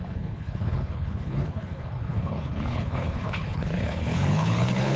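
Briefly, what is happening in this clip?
Trials motorcycle engines ticking over and blipping as riders climb a steep, rooty section.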